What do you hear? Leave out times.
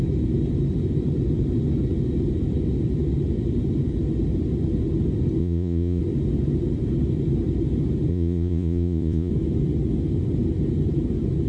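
Airliner jet engines and airflow heard from inside the passenger cabin in flight: a steady, loud low rumble with a faint high whine above it.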